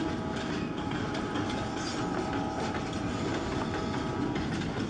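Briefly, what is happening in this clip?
Loaded pulpwood cars of a freight train rolling past: a steady rumble with the clickety-clack of wheels over rail joints.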